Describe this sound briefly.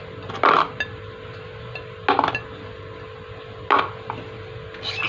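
Kitchenware being handled.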